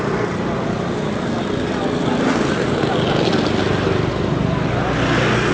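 Busy street traffic: motorbike and scooter engines running past, with background voices of passers-by. The traffic noise swells a little near the end.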